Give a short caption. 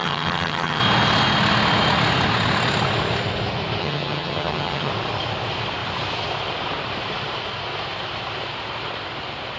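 A pair of Network Rail Class 97/3 diesel locomotives (rebuilt Class 37s with English Electric V12 engines) passing under power with a train of wagons.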